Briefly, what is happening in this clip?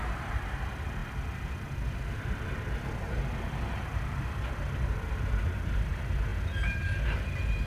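Freight train cars rolling past on the rails with a steady low rumble.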